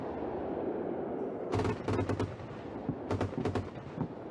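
Gepard's twin 35 mm autocannons firing several short bursts of rapid shots, the first starting nearly two seconds in, over a low rushing noise.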